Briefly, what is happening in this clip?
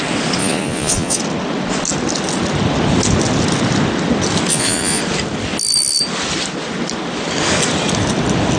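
Light handling noise from a spinning rod and reel.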